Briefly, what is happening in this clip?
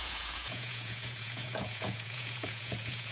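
Garlic, green onion and dried kimchi sizzling in oil in a stainless steel wok while a silicone spatula stirs them, a steady frying hiss with small crackles.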